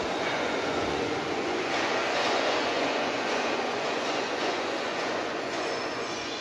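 Steady, loud din of a steel-fabrication workshop: an even rushing noise with no strokes or pauses.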